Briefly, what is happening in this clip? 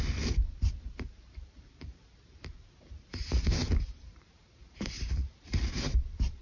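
Cross-stitch needle and floss being drawn through 25-count Zweigart fabric: about six short scratchy pulls, irregularly spaced, with quiet between them.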